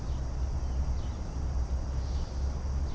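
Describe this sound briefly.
Outdoor ambience: a steady low rumble under a faint, even high insect drone.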